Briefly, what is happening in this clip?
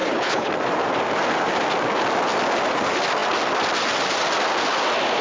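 Wind buffeting the camera microphone.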